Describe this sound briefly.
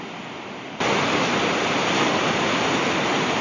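Flash-flooded creek: fast, high brown water rushing through trees and over a debris-jammed bridge.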